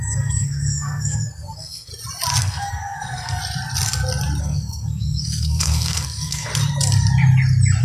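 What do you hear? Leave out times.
A low steady hum with small birds chirping briefly a couple of times, and a few sharp clicks and rustles from hands working wire and leaves on a ficus bonsai branch.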